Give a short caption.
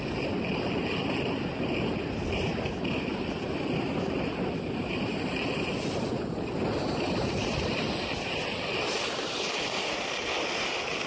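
Steady rushing of wind on the microphone, mixed with the hiss of sliding over packed snow.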